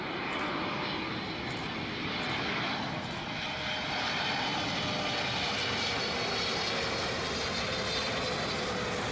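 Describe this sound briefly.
Boeing 777-300ER's GE90 turbofans on final approach: a loud, steady jet engine noise with a whine that slowly falls in pitch as the aircraft passes.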